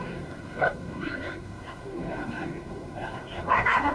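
A dog barking and yipping in short repeated calls, loudest in a burst near the end.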